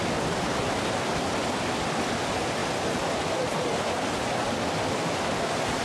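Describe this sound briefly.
Steady rushing of water in a heavy rainstorm: floodwater pouring over a low brick ledge onto a flooded paved walkway.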